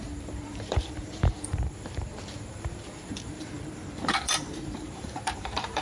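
A metal spoon clinking and scraping against a metal bowl while mixing cubed boiled potatoes and spices for aloo kabli. The clinks come singly and scattered, with the loudest a quick cluster of several about four and a half seconds in.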